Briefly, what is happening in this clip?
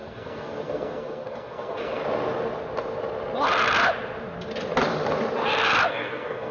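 Skateboard wheels rolling on a concrete parking-garage floor, a steady rumble with a hum.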